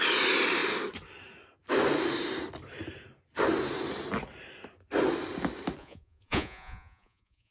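A balloon being blown up by mouth in four long breaths, each a rush of air that fades away. Then it bursts with a sharp pop about six and a half seconds in, the loudest sound.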